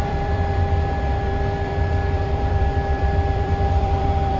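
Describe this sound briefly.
Mercedes-Benz Travego 15 SHD coach heard from inside the cabin: a steady low drone of the drivetrain and road, with a whine from the retarder braking the coach.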